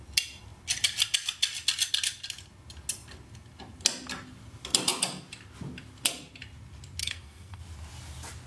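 Metal hand ratchet clicking in a fast, even run of about eight clicks a second for roughly two seconds, then a few scattered single clicks and short clusters of metal tool handling.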